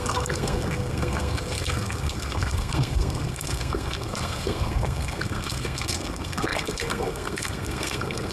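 Shallow muddy water trickling and splashing as a woven bamboo basket and hands scoop through it, with a sharp splash every second or two.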